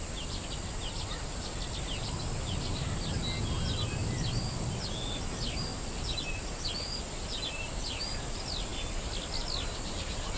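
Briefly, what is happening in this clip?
Layered wild-jungle ambience.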